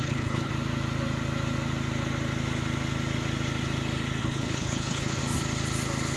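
Steady drone of a moving road vehicle: engine hum and tyre noise while driving along at an even speed.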